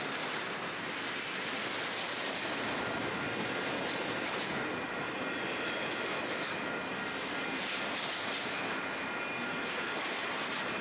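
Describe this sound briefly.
Double-stack intermodal container cars of a freight train rolling past: a loud, steady rumble of steel wheels on rail with irregular clickety-clack from the rail joints, and a thin steady whine running through it.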